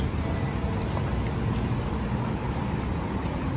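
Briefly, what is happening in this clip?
City traffic noise from vehicles on the roads below, steady throughout.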